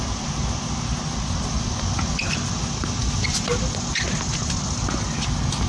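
Tennis rally on a hard court: sharp pops of racket strikes and ball bounces, starting about two seconds in and coming every half-second to second, the loudest around the middle, over a steady low background noise.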